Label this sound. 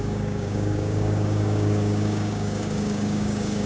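lawn mower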